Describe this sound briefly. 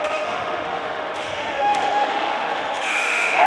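Basketball game sounds in a gymnasium: a ball dribbling and bouncing on the hardwood, shoes squeaking, and the steady chatter and shouts of players and a crowd.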